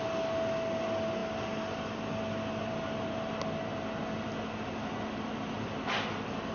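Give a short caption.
Steady roar of a cupola furnace's air blower.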